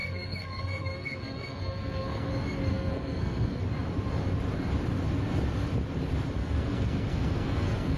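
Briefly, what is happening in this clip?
Double-stack intermodal container train rolling past: steady rumble and clatter of steel wheels on rail.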